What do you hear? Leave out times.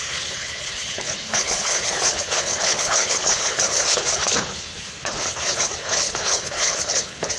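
A pot of dark liquid boiling hard, with a steady sizzling, bubbling hiss, while a metal spoon stirs and scrapes against the metal pot.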